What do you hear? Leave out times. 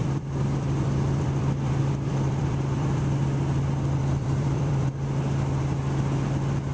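Helicopter in level flight, heard from inside the cabin: a steady, loud drone of engine and rotors with a strong constant low hum under a wash of noise.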